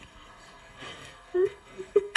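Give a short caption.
A beagle gnawing on the edge of a hard clear object, its teeth clicking and scraping.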